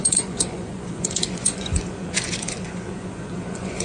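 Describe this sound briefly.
Metal handcuff swivel and connecting rings clicking and clinking as they are turned in the hands.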